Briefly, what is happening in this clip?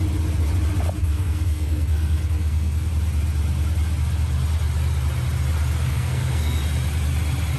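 A 1991 Fox-body Mustang's supercharged V8 idling steadily, running on a newly wired slot mass air flow sensor.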